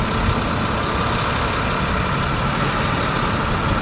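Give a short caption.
Terex Commander 4047 digger derrick on a Ford F750 truck running with its boom being raised: the truck engine and the derrick's hydraulics, with a steady high whine over the running.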